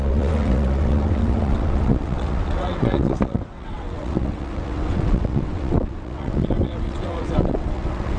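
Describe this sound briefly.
1972 Alfa Romeo Spider 1600's twin-cam four-cylinder engine under way. Its revs rise and fall as it is driven through the gears.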